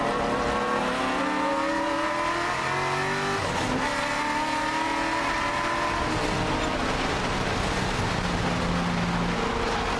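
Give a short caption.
Race car engine heard from inside the cockpit at full race pace. It revs up repeatedly, its pitch climbing through each gear and dropping back at the shifts and braking.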